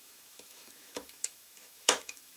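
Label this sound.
craft knife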